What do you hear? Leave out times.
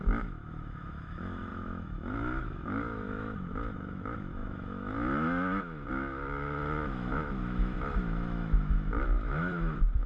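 2004 Honda CRF250R's four-stroke single-cylinder engine being ridden hard.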